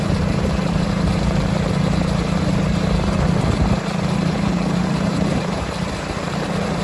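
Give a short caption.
Duromax 208 cc single-cylinder four-stroke engine of a swapped mini side-by-side go-kart running at steady high revs at wide-open throttle while driving.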